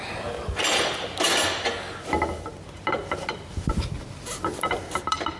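A steel U-bolt clinking against a trailer spare wheel's metal rim and the galvanised drawbar as it is worked into place: two scraping rustles in the first second or two, then a run of sharp, ringing metallic clinks, with a dull knock about four seconds in.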